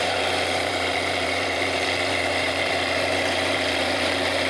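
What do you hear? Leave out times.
Big articulated four-wheel-drive Steiger tractor diesels running steadily in the field. First a tractor pulls a disk harrow through the soil.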